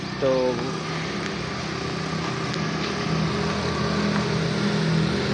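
A steady low engine hum from a nearby motor vehicle, slowly getting louder.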